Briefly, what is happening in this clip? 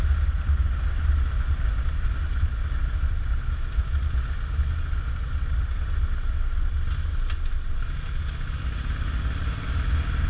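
A 2009 Harley-Davidson Dyna Super Glide's Twin Cam 96 V-twin engine running on the move, heard with heavy wind rumble on the microphone.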